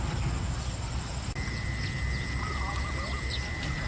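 Open-field ambience of insects holding steady high-pitched tones, with a second, lower insect tone starting abruptly about one and a half seconds in, faint bird chirps, and a low rumble underneath.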